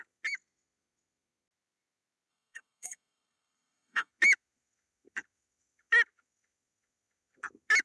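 Buff-necked ibis calling: short, loud calls at uneven intervals, several given as quick doubled notes, the loudest about four and a half and six and a half seconds in.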